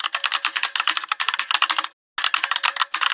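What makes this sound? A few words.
keyboard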